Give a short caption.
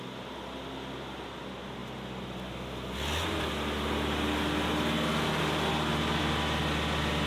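1986 Mazda B2200 pickup's engine running as the truck reverses out of a garage and pulls away.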